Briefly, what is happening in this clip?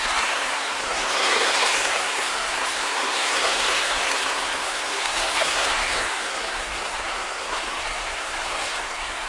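Gentle sea waves washing on a beach.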